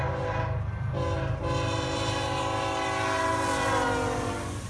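Diesel locomotive air horn sounding a multi-note chord over a heavy low engine and rail rumble. It breaks off briefly about a second in, then sounds in one long blast whose pitch gradually falls as the train passes.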